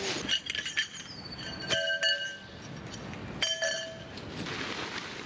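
Dry fallen leaves rustling and crunching as they are scuffed and cleared underfoot, with tent fabric handled. Two ringing metallic clinks come about one and a half and three and a half seconds in.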